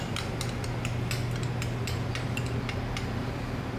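Metal spoon scraping and tapping against the inside of a small glass bowl as thick sauce is scraped out, a run of irregular light clinks. A steady low hum sits underneath.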